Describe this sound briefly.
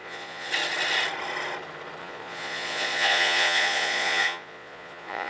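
Roughing gouge cutting a cherry blank spinning on a wood lathe, roughing it down to round.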